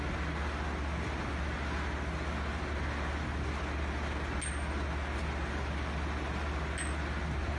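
Steady machinery din with a constant low hum, and two light metallic clinks about four and a half and six and a half seconds in as steel mould rings are handled.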